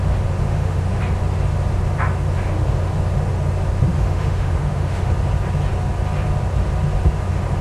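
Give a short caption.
Steady low hum of background noise.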